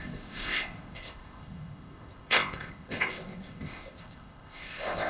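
A few light knocks and clinks of a glass shelf against its metal holders as it is handled into place, with a softer, duller knock near the end.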